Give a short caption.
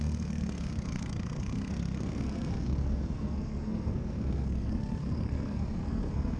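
Briggs & Stratton LO206 four-stroke single-cylinder kart engine running hard at racing speed.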